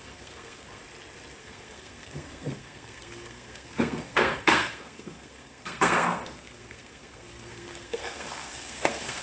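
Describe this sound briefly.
Chicken gizzard bopis with diced carrots and potatoes sizzling in a frying pan as a spoon stirs it, with repeated short scrapes and taps against the pan.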